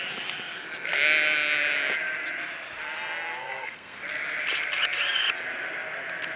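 Flock of sheep bleating, several calls one after another. The loudest comes about half a second in, and one wavers up and down in pitch around two and a half seconds in.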